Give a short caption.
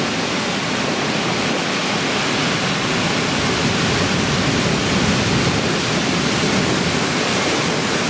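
Continuous rushing roar of breaking ocean surf.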